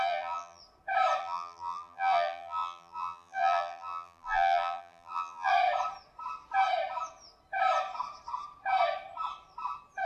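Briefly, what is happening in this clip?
A flock of Chilean flamingos calling.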